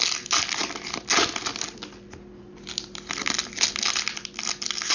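A foil trading-card pack wrapper being torn open and crinkled by hand. It crackles in two spells with a quieter pause of about a second between them.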